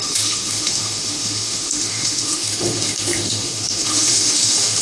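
Sliced onions sizzling in hot oil in a karahi as they start frying for beresta, a steady hiss with a few sharp crackles and pops.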